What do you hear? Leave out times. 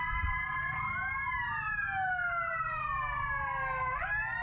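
Several fire-rescue vehicle sirens wailing at once, out of step with each other.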